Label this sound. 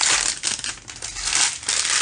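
card pack wrapper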